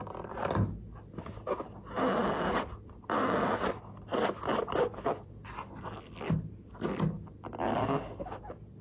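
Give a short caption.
Hands gripping and rubbing a filled rubber balloon.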